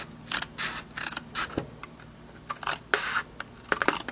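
Scissors cutting through manila folder card: a series of irregular snips and scrapes of the blades on the card.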